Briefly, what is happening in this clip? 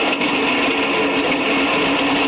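Off-road trophy truck engine at high revs, with hard acceleration.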